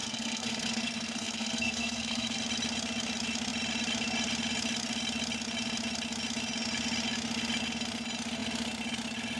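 Massey Ferguson tractor's diesel engine running an air compressor, with a hose-fed pneumatic rock drill hammering a hole into the rock. The machine noise holds steady throughout.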